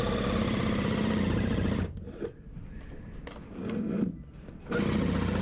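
Ryobi cordless reciprocating saw cutting through a PVC vent fitting and the fibreglass around it, its blade stroking rapidly. It runs steadily, stops about one and a half seconds in, then starts again in two shorter runs.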